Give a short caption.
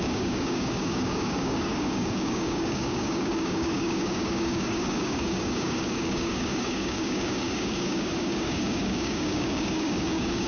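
GEnx-2B turbofan engines of a Boeing 747-8F freighter running at taxi power as it rolls past.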